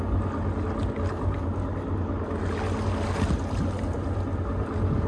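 Boat engine idling steadily with wind buffeting the microphone, and a single sharp click about three seconds in.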